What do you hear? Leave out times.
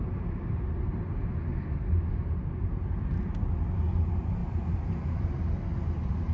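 Steady low rumble of tyre and wind noise inside the cabin of a first-generation Nissan Leaf electric car driving on the highway.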